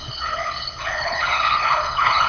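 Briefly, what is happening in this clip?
Pack of beagles baying as they run a rabbit.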